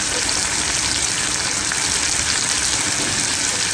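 Chicken and potato curry sizzling in its masala in an aluminium pot: a steady hiss with faint scattered crackles.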